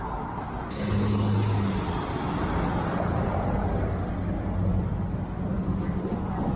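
A motor vehicle's engine running close by with a steady low hum over road noise, getting suddenly louder about a second in.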